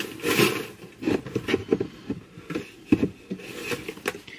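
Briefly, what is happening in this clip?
Paper and packaging rustling and scraping as hands rummage through a box, with a few light knocks and taps.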